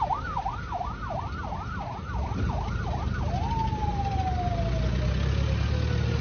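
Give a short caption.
Emergency vehicle siren on a rapid yelp.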